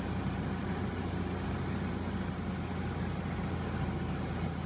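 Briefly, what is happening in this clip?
Cessna 172's piston engine and propeller running at a steady low hum, heard from inside the cabin in flight, with a rush of airflow noise over it.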